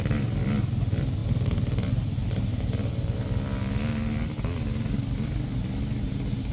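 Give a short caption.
Motorcycle engines revving up and down again and again, labouring under load as the bikes push through deep mud.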